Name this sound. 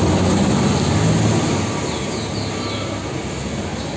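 ambient noise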